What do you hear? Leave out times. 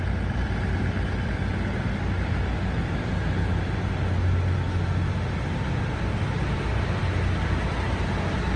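Thai NKF-type diesel multiple unit departing: its diesel engines running loud and steady as the train rolls past.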